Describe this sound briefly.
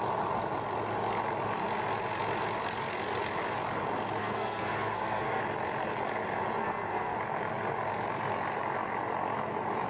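Helicopter hovering, its engine and rotor making a loud, steady drone that does not change.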